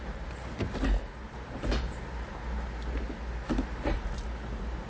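Manual gear shifter of a 5th-gen Camaro being worked through the gates by hand, the lever clunking into and out of gear about half a dozen times at uneven intervals over a low rumble.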